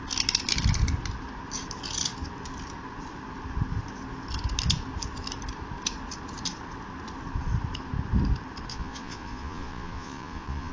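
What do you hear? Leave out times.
A flat metal blade scraping a triangular slab of white slate, dry, in irregular short strokes that chip off flakes. The strokes come in louder bunches at a few points.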